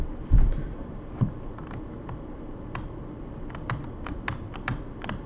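Typing on a computer keyboard: scattered key clicks, a few at first and coming more often in the second half.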